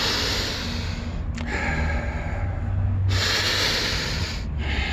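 A man taking deep, audible breaths through the nose: two long, loud breaths of about a second and a half each, one at the start and one past the middle, with softer breathing between.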